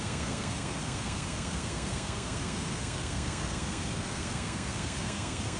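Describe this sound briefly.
Rain-swollen, muddy stream in flood rushing through rapids and small falls over rocks: a steady, unbroken rush of white water.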